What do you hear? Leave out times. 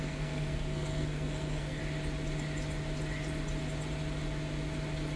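Steady low hum over an even hiss, a constant room background with no distinct event.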